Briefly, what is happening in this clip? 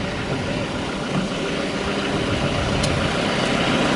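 A motor vehicle running on the road.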